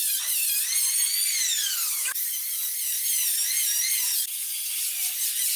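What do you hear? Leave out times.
Nakawa electric mitre saw running and cutting through wood, its high whine wavering up and down.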